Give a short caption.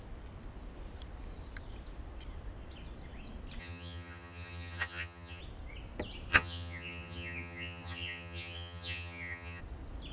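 Eggs being cracked one at a time against the rim of a plastic cup.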